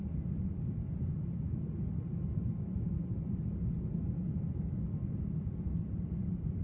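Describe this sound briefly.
Steady low rumble of engine and airflow inside a jet airliner's cabin, heard at a window seat beside the wing-mounted engine during the descent toward landing.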